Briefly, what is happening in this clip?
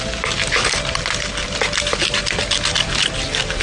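Knife cutting out a snapper's back fin bones on a wooden cutting board.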